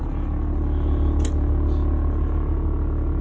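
Steady low mechanical hum from the motorhome's running machinery, with a single faint click about a second in.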